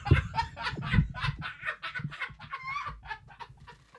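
A man and a woman screaming and yelping in fright in short, rapid, wavering cries, with heavy low thumps in the first second or so.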